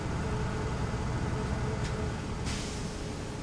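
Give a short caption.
Diesel engine of a 1993 MAN NL 202 city bus with a Renk automatic gearbox, running under way.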